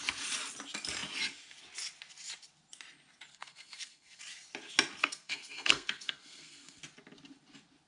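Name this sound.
hot wire cutter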